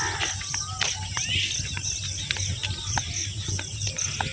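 Rural field ambience: a high chirp repeating about three times a second, a few bird calls and light footsteps on a dirt road.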